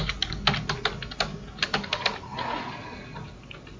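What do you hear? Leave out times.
Typing on a computer keyboard.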